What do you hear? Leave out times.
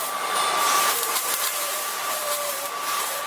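MIG/MAG welding arc on steel pipe: a steady crackling hiss that breaks off and starts again several times.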